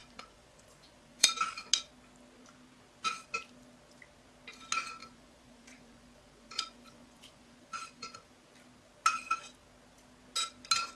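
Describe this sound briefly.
Kitchenware handled while a meal is plated: scattered knocks and a brief scrape.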